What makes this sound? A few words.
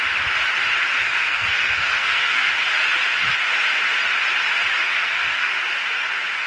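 rain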